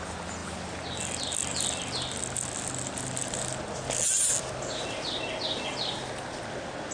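A songbird calling in two short runs of quick falling whistled notes, a few seconds apart, over a faint steady rush of noise. About halfway there is a brief loud hiss, the loudest sound.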